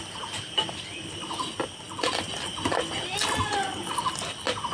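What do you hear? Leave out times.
Chickens clucking now and then, a handful of short calls spread through, with light clicks of fingers working rice on a steel plate.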